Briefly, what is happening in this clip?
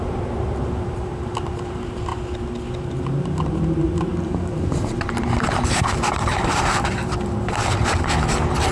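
Scattered sharp clicks of the front-panel push buttons on a GE Phoenix SX VHF mobile radio being pressed, over a steady faint tone.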